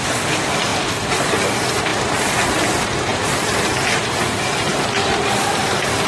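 WT-620GS wrap-around labeling machine running: a steady mechanical running noise from its conveyor and label feed, with a few faint clicks.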